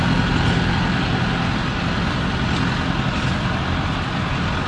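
Steady motor vehicle engine hum and road noise, with the low engine drone easing a little after the first couple of seconds.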